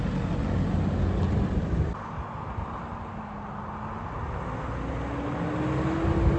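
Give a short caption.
Nissan Navara 2.5 dCi pickup's four-cylinder turbodiesel engine running in several cut-together takes, its pitch climbing as it pulls away and accelerates.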